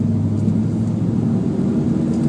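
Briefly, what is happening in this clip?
The 5.0-litre V8 of a 1996 Ford Explorer running steadily under way, a low drone heard from inside the cabin together with road noise.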